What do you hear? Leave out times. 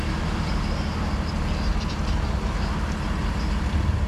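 Street traffic: cars crossing the intersection, a steady wash of engine and tyre noise over a heavy low rumble.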